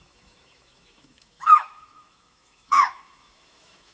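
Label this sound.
animal call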